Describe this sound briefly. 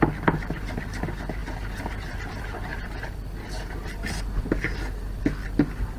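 A metal teaspoon stirring thick icing in a plastic bowl: irregular clicks and scrapes against the bowl.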